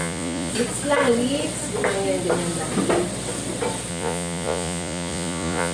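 Wooden spatula stirring and scraping shrimp in a frying pan, its strokes on the pan coming irregularly at first and then about twice a second, over the sizzle of the frying food.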